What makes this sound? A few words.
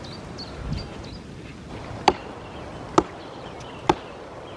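water pouring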